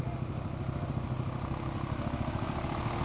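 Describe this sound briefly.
Yamaha Grizzly 700 ATV's single-cylinder four-stroke engine running steadily in a low, pulsing beat as the quad wades through water, growing louder as it comes closer.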